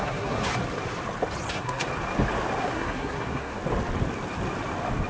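Steady wind and sea noise around an open boat at sea, with a few faint clicks in the first half.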